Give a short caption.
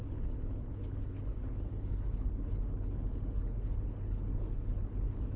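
Steady low road and engine rumble inside the cabin of a car cruising at highway speed.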